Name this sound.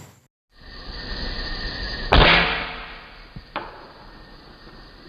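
air rifle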